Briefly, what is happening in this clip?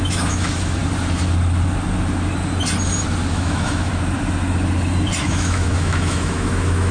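Multiple tie tamper, a track maintenance machine, at work.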